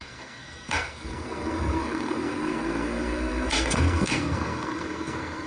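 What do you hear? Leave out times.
Automatic dog ball launcher.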